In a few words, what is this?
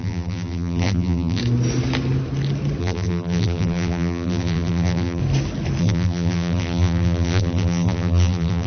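vehicle engine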